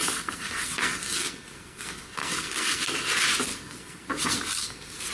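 Pages of a paper brochure being turned and handled: dry paper rustling in a run of short crinkles, with sharper snaps about one, two and a half and four and a half seconds in.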